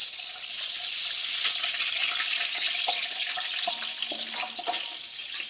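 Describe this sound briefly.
Whole green chillies deep-frying in hot oil in a pot.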